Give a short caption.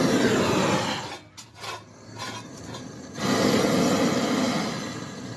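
Gas brazing torch flame roaring steadily against a pipe joint on a refrigerator compressor, heating the brazed joint to loosen the pipe.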